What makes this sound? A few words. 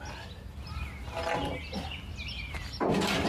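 wooden board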